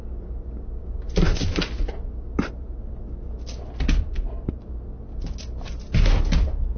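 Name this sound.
dog claws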